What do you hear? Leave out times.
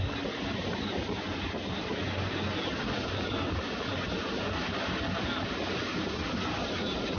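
Motorboat running at speed: a low engine hum under the steady rush of water and wind buffeting the microphone.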